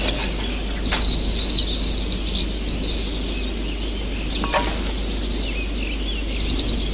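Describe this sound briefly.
Woodland birdsong: birds singing short, rapid trilled phrases on and off over a faint steady hiss.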